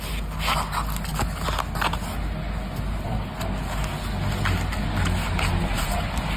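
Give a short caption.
Bellroy leather travel wallet being handled: faint rustling and scraping of leather and fabric lining under the fingers.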